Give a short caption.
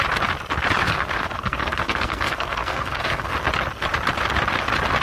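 Wind rushing over the microphone of a camera on a moving vehicle.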